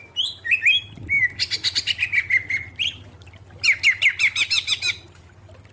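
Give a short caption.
Male greater green leafbird (cucak ijo) singing: varied chirping and whistled phrases with short pauses between them, several of them fast rapid-fire runs of repeated notes.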